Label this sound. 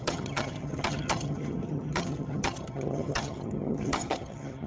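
cracks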